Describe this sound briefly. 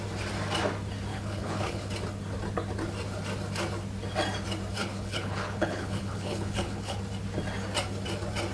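Wire balloon whisk stirring dry flour, baking powder and cocoa powder in a glass bowl: a continuous scratchy rubbing, with frequent light ticks of the wires against the glass, over a steady low hum.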